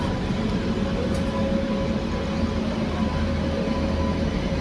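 An Indian Railways express train running on the rails, heard from on board: a steady rumble and rush of the coaches, with a faint steady whine over it.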